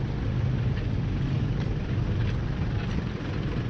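Motorcycle engine running at a steady speed while riding, a constant low hum mixed with road and wind noise.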